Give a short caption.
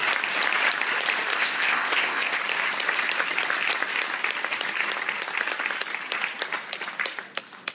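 Audience applauding.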